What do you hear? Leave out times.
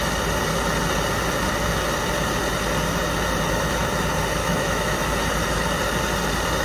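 Gas torch flame burning with a steady hiss as it is held against a pomegranate's skin.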